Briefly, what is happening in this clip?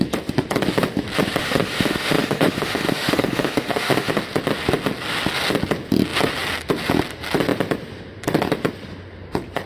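Fireworks going off.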